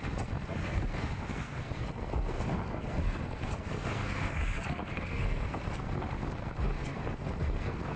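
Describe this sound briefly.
Wind rushing over the microphone with the engine and road noise of a moving open vehicle: a loud, steady rumble.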